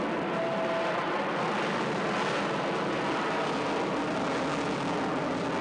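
F-22 Raptor's twin Pratt & Whitney F119 turbofan engines: loud, steady jet noise as the fighter flies overhead in a nose-up climb.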